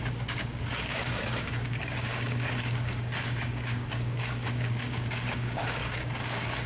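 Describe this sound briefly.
Plastic-gloved hands rolling raw meatballs on parchment paper, the glove plastic and paper crinkling.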